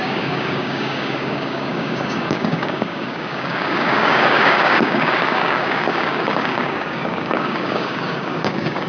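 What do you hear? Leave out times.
Aerial firework shells bursting.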